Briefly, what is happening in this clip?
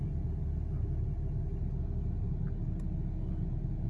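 Steady low rumble inside a car's cabin: the car's engine running while it waits and inches forward in traffic. A few faint ticks can be heard over it.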